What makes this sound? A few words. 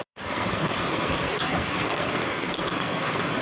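chips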